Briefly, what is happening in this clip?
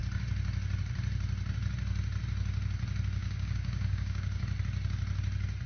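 Ducati Scrambler's air-cooled L-twin idling steadily through an HP Corse GP07 aftermarket exhaust, a deep even burble.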